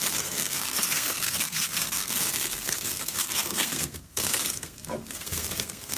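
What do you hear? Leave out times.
Steady crinkling and rustling of balloons being handled and adjusted by hand, with a couple of brief lulls.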